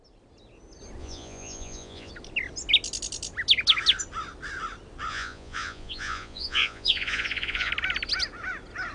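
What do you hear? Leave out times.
A chorus of birds calling: many short calls repeated in quick succession.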